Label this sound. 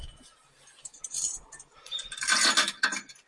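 weight sled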